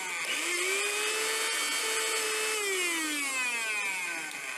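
A mixer grinder's universal motor runs empty with no jar fitted: a loud whine over a brushy hiss. The whine rises in pitch about half a second in as the motor speeds up, holds steady, then sinks from about three seconds in as the motor slows.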